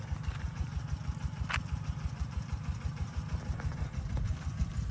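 Small engine idling with a steady, rapid low putter.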